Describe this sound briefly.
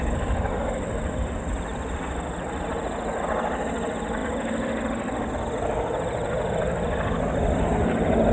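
Ballast train of loaded hopper wagons rolling past at a distance: a steady rumble of wheels on the rails, with the low drone of its diesel locomotives.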